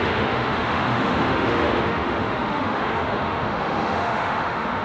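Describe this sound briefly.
Twin-engine jet airliner spooling up for takeoff.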